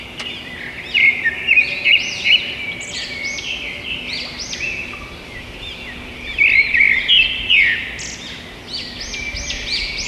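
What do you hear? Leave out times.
Birds chirping in quick clusters of short, high notes over a faint steady hum.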